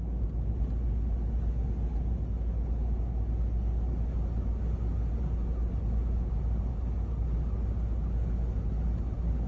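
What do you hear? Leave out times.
Steady low rumble of engine and road noise inside the cab of a truck cruising on a highway.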